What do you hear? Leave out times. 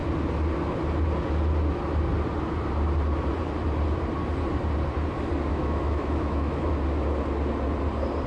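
Cologne Stadtbahn light-rail car running, heard from inside the carriage: a steady deep rumble of wheels and running gear with a thin steady whine above it.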